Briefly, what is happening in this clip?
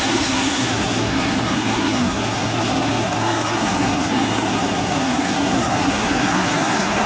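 Jet airliner engines running loud and steady.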